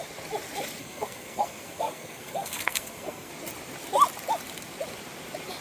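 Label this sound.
animal call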